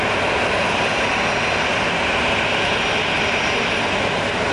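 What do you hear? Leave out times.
De Havilland Canada Dash 8's twin Pratt & Whitney Canada PW100-series turboprop engines running at taxi power, a loud steady rush of engine and propeller noise with a faint high turbine whine over it.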